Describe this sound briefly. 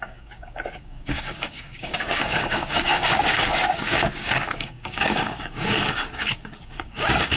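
A nylon pouch rustling and crinkling as two plastic ballet turnout discs are handled and slid into it, with scattered sharp clicks and knocks of plastic.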